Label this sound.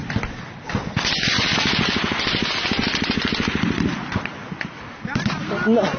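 gunfire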